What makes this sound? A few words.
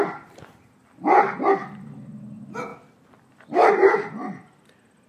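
dog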